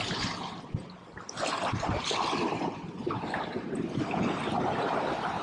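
Small waves washing and splashing against the rocks of a stone jetty, coming in uneven surges, with one short knock about a second in.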